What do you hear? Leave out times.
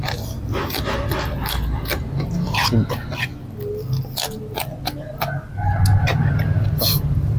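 Close-up eating sounds: a person chewing a handful of rice, grilled tilapia and pako (edible fern), with irregular wet lip smacks and crunchy clicks.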